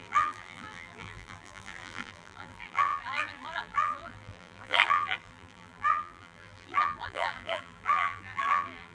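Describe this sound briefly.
A dog barking repeatedly while running an agility course: a dozen or so short, sharp barks spread through.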